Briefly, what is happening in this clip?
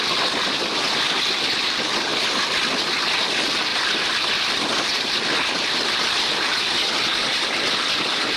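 Steady rush of wind and running noise of a passenger train at speed, heard from an open coach window.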